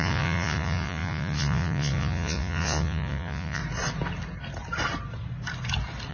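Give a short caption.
Slurping and chewing of chili-oil mipi rice noodles drawn in with chopsticks.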